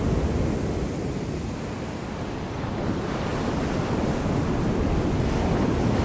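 Heavy storm surf: large waves breaking and crashing in a continuous loud rush, easing a little about one and a half seconds in and then building again.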